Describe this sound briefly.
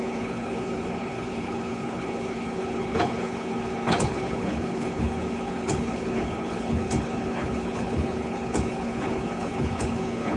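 Tool turret of a 1995 Mazak SQT15MS CNC lathe indexing from station to station.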